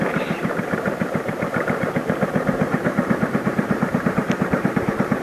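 Tohatsu 5 hp outboard motor running, heard faintly as a steady, even pulsing beat.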